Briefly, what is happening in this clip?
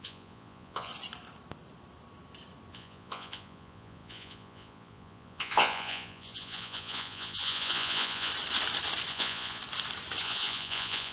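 A metal spoon clinking now and then against a stainless steel mixing bowl as a chopped tomato mixture is scooped out.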